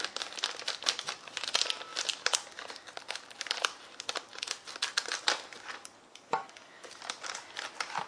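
Crinkly plastic wrapper of a candy kit being cut open with scissors and handled: a dense run of small crackles and snips.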